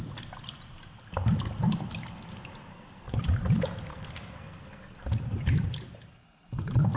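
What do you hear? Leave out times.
Underwater water noise on a camera housing hung on a fishing line.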